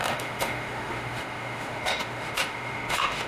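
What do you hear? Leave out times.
Close-up handling of an Apple MagSafe Charger's packaging: the cardboard box opened, the charger slid out of its paper wrap and its cable unwound, giving scattered taps, clicks and paper rustles.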